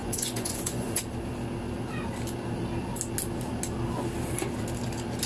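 Packing tape being peeled off the plastic body of a Silhouette Cameo 4 cutting machine: short crackling rips in a few bursts, over a steady low hum.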